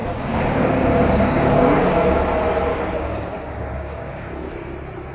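A motor vehicle passing by: its engine and road noise swell to a peak about one and a half seconds in, then fade away.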